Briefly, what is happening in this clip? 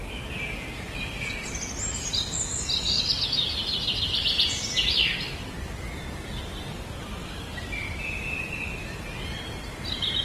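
Birds singing.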